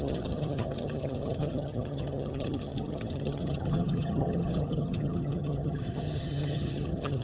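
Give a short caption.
Muffled underwater water noise heard through a diving camera's housing.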